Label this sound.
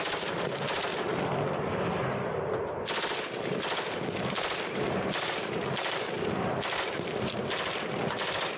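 machine gun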